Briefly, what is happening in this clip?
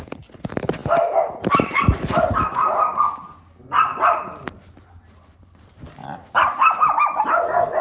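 A small dog barking in repeated bursts, with sharp knocks and thuds among the barks.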